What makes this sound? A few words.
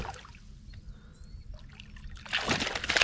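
fish splashing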